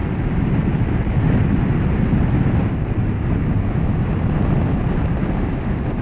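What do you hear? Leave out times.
KTM motorcycle ridden at a steady road speed: engine and wind rush blend into a steady low rumble with no speech.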